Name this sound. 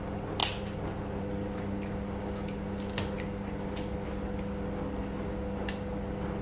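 chopsticks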